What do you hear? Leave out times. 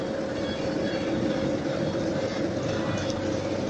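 Befama carding machine running steadily as its rollers card alpaca wool: an even mechanical whirr with a constant hum.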